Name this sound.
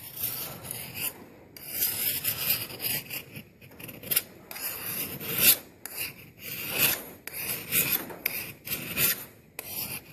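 file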